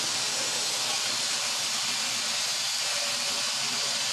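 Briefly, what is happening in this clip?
Handheld angle grinder running against steel with a steady hiss. Its motor pitch rises, sags and picks up again.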